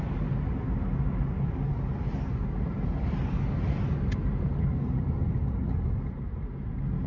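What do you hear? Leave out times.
Car driving along, heard from inside the cabin: a steady low rumble of road and engine noise.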